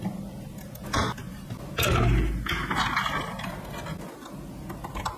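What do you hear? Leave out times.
Hand work with screwdrivers and small parts on a metal amplifier chassis and its circuit boards.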